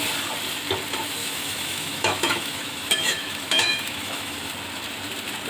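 Flat metal spatula stirring and scraping thick semolina halwa around a metal kadai, over a steady frying sizzle. A few sharper metal-on-metal scrapes come about two to four seconds in.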